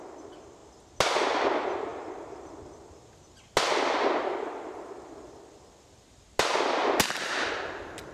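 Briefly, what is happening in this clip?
Webley Mk VI revolver, its cylinder shaved for .45 ACP, firing .45 Auto Rim handloads of 7.0 grains of Blue Dot under 255-grain lead semi-wadcutters.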